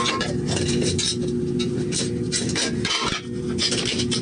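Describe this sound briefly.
Steel locking clamps clinking and clattering as they are picked up and handled, with irregular sharp metal clicks and knocks against a steel-tube frame.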